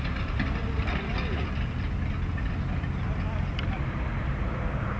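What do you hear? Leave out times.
Outdoor ambience: a steady low rumble with faint, indistinct voices in the distance.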